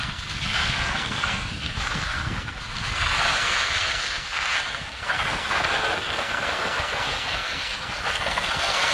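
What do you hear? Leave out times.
Wind rushing over a GoPro's microphone during a downhill ski run, a steady low rumble.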